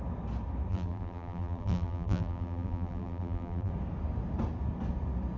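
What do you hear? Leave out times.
Narrow-gauge train running along the track, heard from an open carriage window: a steady low rumble with a few sharp clacks, mostly in pairs, from the wheels.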